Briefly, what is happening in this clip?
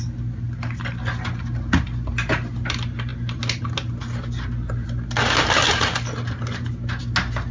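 Corded Craftsman jigsaw cutting a hole through an RV ceiling into the air-conditioning duct.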